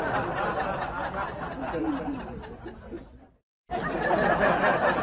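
Many people laughing and chattering at once, a dense crowd sound that drops out briefly about three and a half seconds in and then resumes.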